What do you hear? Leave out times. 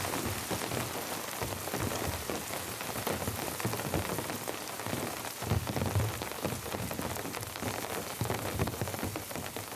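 Heavy rain falling steadily: a dense, loud patter of drops.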